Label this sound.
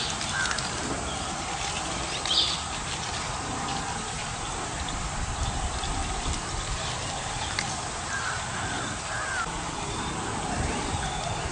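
bird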